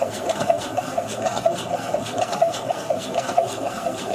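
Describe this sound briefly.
Coil-winding machine running steadily as it winds copper wire onto the low-speed source coil of a Honda CB250N ignition stator: a constant whirring hum with a fast, fine pulse.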